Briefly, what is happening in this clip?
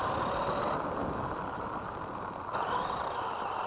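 Electric motor and gearbox of a Feiyue FY03 Eagle-3 1/12 4WD RC truck whining as it drives, heard up close from a camera mounted on the truck. The whine rises in pitch again and again as the truck speeds up, over a steady rushing drivetrain and tyre noise, and briefly dips as the throttle is let off.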